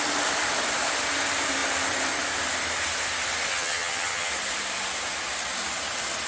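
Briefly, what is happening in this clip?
Model trains running on a layout.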